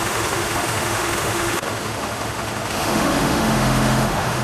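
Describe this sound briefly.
A motor vehicle's engine running amid street noise.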